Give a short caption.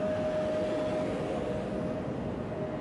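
PKP Intercity electric passenger trains.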